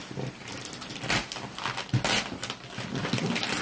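Shiny wrapping paper on a gift box being torn and crinkled by hand, with soft rustling throughout and two louder rips about a second apart.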